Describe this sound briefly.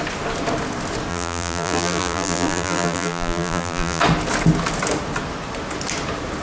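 Hands handling and bundling power-supply cables inside an open metal PC case: irregular rustling with scattered clicks and taps.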